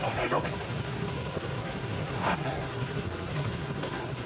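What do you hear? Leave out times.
Two-wheel walking tractor's single-cylinder diesel engine running steadily under load, pulling a loaded trailer, with a fast, even chugging beat.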